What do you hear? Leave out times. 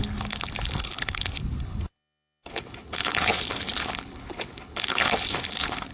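Plastic candy egg capsules cracking under a car tyre.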